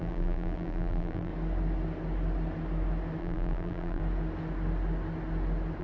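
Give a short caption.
KiHa 47 diesel railcar's engine idling while the railcar stands, a steady low hum with an unchanging pitch and a deep rumble beneath it.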